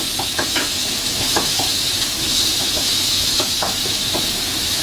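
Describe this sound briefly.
Food frying and sizzling in a pan, with the steady hiss of the frying broken by frequent clicks and scrapes of a utensil stirring.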